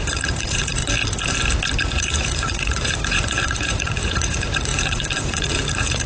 Sound effects > Natural elements and explosions
Sodacan fizz (RAW)
Subject : A tall 33cl soda can, recorded pointing slightly down to the opening. Date YMD : 2025 July 23 In the Early morning. Location : France indoors. Sennheiser MKE600 P48, no filter. Weather : Processing : Trimmed and normalised in Audacity.
Shotgun-microphone, 33cl, coke, Shotgun-mic, Sennheiser, Single-mic-mono, tall-soda-can